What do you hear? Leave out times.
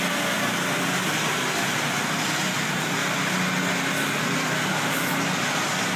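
Ready-mix concrete mixer truck's diesel engine running steadily as it drives the drum during the pour.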